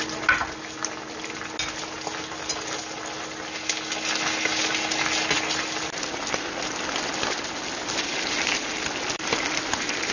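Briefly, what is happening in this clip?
Meat slices sizzling in a hot oiled frying pan.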